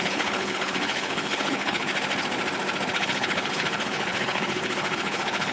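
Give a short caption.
A small electric motor hums steadily with a few constant tones.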